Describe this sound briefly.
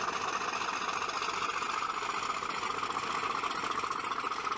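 British Rail Class 50 diesel locomotive running past, its English Electric 16-cylinder engine giving a steady low drone.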